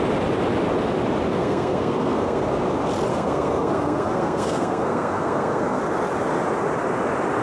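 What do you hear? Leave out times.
Steady wash of ocean surf breaking on the beach, with some wind on the microphone; no seal calls stand out.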